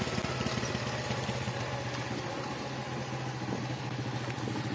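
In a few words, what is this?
motorcycle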